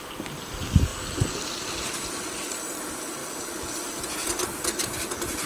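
Lamb loin sizzling in melted butter in a nonstick frying pan: a steady hiss with a few crackles near the end. A sharp click at the start and two dull knocks about half a second in.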